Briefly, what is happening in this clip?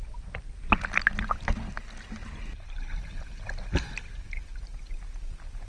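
Sea water sloshing and splashing around a waterproof action camera at the water's surface.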